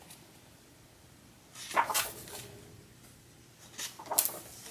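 Pages of a large hardback book being turned by hand: two short paper swishes, about two seconds in and again about four seconds in.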